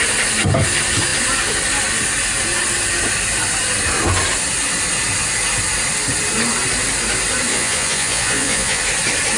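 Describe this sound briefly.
Steady hiss of running water.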